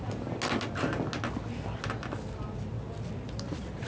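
A stack of glossy trading cards flipped through by hand, each card slid off the stack and tucked to the back with a crisp flick or click. The sharpest click comes about half a second in, a quick run of them follows around a second in, and one more comes near the end.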